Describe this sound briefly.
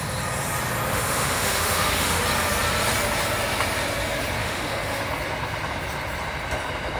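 SCT intermodal freight train passing close by.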